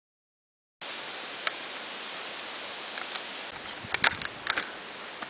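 Silent for about a second, then outdoor woodland ambience with a cricket chirping steadily, about three high chirps a second, which stops about three and a half seconds in. A few short clicks follow.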